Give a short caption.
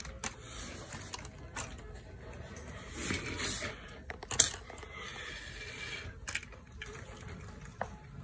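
Scattered light plastic clicks and knocks of a Lego train and its track being handled by hand.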